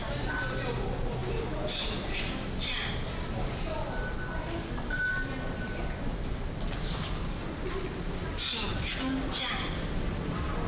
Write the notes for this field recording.
From the MRT station car, Then after the platform and hall, went outside the station